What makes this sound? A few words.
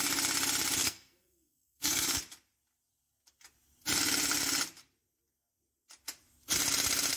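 impact wrench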